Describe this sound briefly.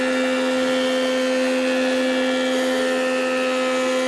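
Jet thickness planer running with a steady motor hum.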